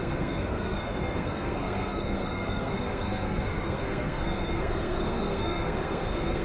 Warsaw, Okecie airport - new areas of the airport
(binaural) exploring new areas of the Okecie airport that I haven't seen yet. long corridors with escalators, train platform with an idling train, exit towards bus station, elevator, empty waiting rooms, observation deck. (sony d50 + luhd PM-01 bin's)
Warszawa, Poland, 5 November 2015, 09:37